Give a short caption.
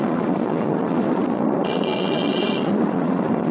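Steady wind and road noise from a moving motorcycle.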